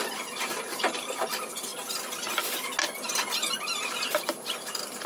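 Plastic bottle of white wood glue squeezed out along wooden boards, with small scattered clicks, and one sharp wooden knock about two and a half seconds in as a wooden block is set down on the board.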